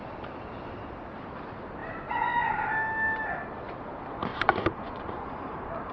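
A rooster crowing once, faintly: a single crow of about a second and a half that drops in pitch at the end. About a second later comes a brief cluster of sharp clicks.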